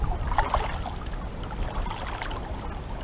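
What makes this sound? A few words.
water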